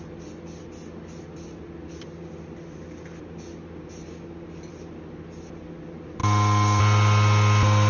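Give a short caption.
Power tools carving and sanding wood, heard as a run of short clips.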